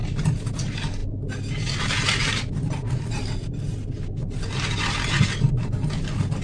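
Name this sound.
whisk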